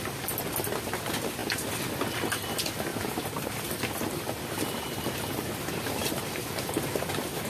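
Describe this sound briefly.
Close eating sounds of a person eating pakhala (rice soaked in water) by hand: soft chewing and mouth smacks with scattered small clicks, and the wet sound of fingers scooping rice from a steel bowl.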